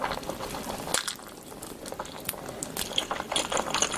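Close-miked wet eating sounds: a person chewing and sucking the meat off a pig's tail, a run of short wet smacks and clicks, sparser about halfway through.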